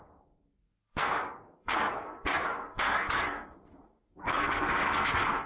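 A large thin sheet of metal, used as a homemade thunder sheet, is flexed and shaken by hand to make thunder. It gives five sharp cracks, each ringing away, spaced about half a second apart. Then comes a continuous rattling rumble that lasts about a second and a half.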